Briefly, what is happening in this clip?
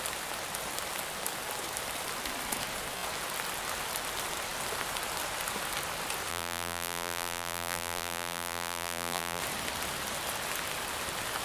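Steady rain: an even hiss with scattered sharp ticks of individual drops striking.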